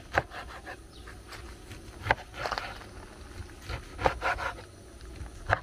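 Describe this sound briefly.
Chef's knife chopping a bundle of washed bitterleaf on a wooden cutting board.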